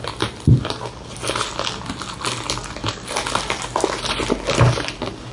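Plastic shipping mailer crinkling in irregular crackles as hands handle it and pick at it to get it open. Two louder bumps come about half a second in and about four and a half seconds in.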